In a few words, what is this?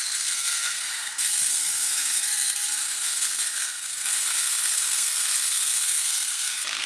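power saw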